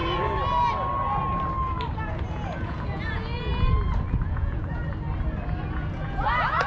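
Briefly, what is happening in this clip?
Several young players' voices calling and chanting at once across a softball field.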